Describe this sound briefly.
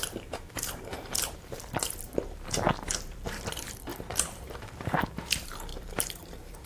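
Close-miked eating sounds of egg biryani and chicken curry eaten by hand: chewing and biting, an irregular run of sharp smacking clicks, with fingers working through the rice on a steel plate.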